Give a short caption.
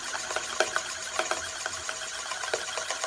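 Euler's disk, a heavy metal disk, spinning and rolling on its edge on a mirror base. It makes a steady, fast, whirring rattle as the disk works against gravity, its spin slowly decaying.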